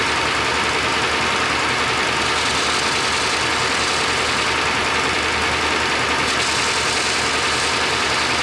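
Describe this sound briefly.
Belt grinder running steadily while a damascus knife blade is ground against the belt to take off drying marks.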